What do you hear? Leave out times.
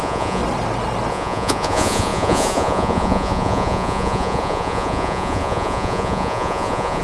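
Heavy lorry's diesel engine running at low revs while manoeuvring slowly, heard from inside the cab, with a faint whine that rises and falls.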